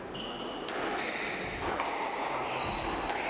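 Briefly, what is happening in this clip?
Squash rally.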